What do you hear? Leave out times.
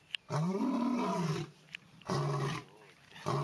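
Male lion roaring. Softer sounds come first.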